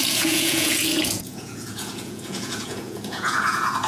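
Bathroom sink tap running into the basin for under two seconds as a toothbrush is wetted, then shut off. Near the end, the rhythmic scrubbing of teeth being brushed begins.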